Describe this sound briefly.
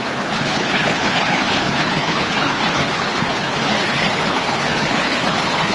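Waterfall cascading over rocks.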